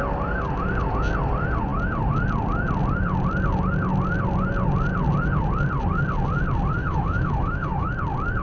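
Police car siren on a fast yelp, its pitch sweeping up and down about three times a second, heard from inside the pursuing cruiser, with steady road and engine noise beneath.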